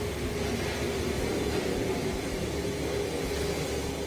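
Steady loud roar of a commercial kitchen's gas cooking range and overhead extraction hood, cutting off near the end.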